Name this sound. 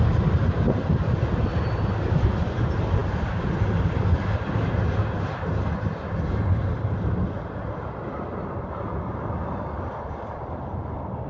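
freight train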